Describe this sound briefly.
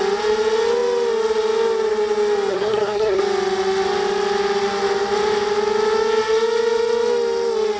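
FPV quadcopter's electric motors and propellers whining steadily, the pitch wavering up and down with the throttle.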